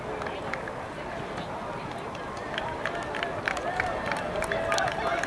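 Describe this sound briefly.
Spectators yelling encouragement to runners over a steady murmur of outdoor crowd noise, with scattered short sharp clicks.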